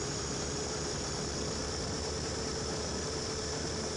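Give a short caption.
Electric motors and twin rotors of a small coaxial RC helicopter running.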